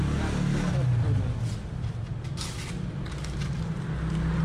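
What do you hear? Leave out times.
A steady low mechanical hum, like an engine or machine running.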